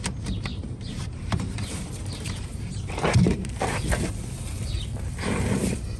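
Peat moss and cow-manure potting mix tipped from a bucket into a planting hole: a soft rustling fall of loose material with scattered small clicks, and a single thud about three seconds in.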